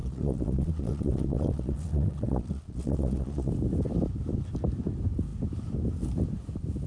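Footsteps on sandy ground and brushing through dry sagebrush, uneven in pace, with wind on the microphone.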